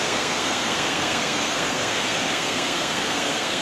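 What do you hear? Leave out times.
Waterfall pouring: a loud, steady rush of falling water.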